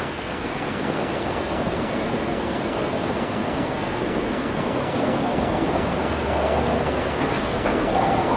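Wind blowing through a city after rain, a steady rushing noise that swells and wavers louder about seven and a half seconds in.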